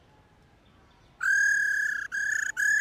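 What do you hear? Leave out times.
Black-throated laughingthrush singing in phrases of loud, clear whistles.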